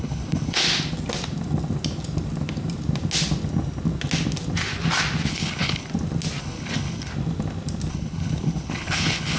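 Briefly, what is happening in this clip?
Wood fire crackling in a fireplace: irregular sharp pops and snaps from the burning logs.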